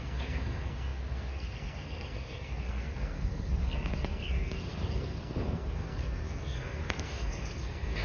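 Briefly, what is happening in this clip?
Outdoor background noise: a steady low rumble with faint scattered bird chirps.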